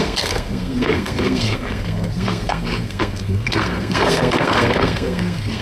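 A chip crunching as a man bites and chews it, in several crisp cracks with a thick run of them about four to five seconds in, over a low murmur of party conversation.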